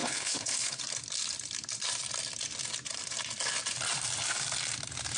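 Plastic wrapper of a football trading-card pack being torn open and crinkled by hand, a dense run of crackles and rustles.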